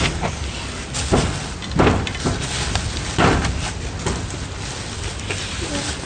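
A few dull knocks and thumps with scuffling between, three main ones about a second and a half, two and three and a half seconds in, the last the loudest.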